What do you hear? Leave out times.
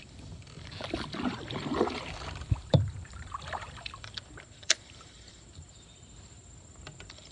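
Kayak paddling.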